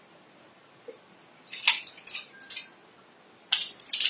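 Plastic fishing-tackle packaging handled by hand, rustling and clicking in short spells about two seconds in and again near the end.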